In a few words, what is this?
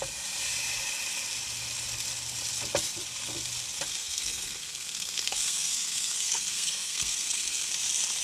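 frying meat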